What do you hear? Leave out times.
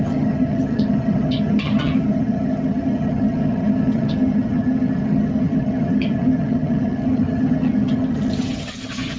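A wok stove's steady low rushing noise under a wok of oil.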